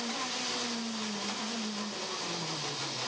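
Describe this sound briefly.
Racing touring car engines at full throttle, the pitch climbing and stepping through quick upshifts.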